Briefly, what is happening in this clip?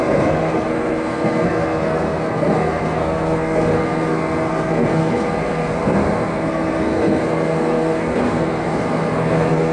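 Running sound heard inside a JR 115 series electric multiple unit's motor car (KuMoHa 115): the MT54 traction motors and gears whine at several steady pitches as the train runs at a constant speed. Scattered knocks come from the wheels over the rail joints.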